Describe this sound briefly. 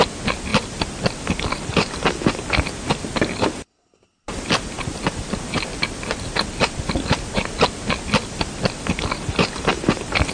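Close-miked chewing of food, with many crisp crackling clicks over a steady hiss.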